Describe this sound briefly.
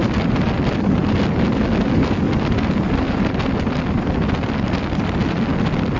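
Wind rushing over the microphone of a camera held out of a moving passenger train's window, over the steady running noise of the train crossing a steel truss bridge.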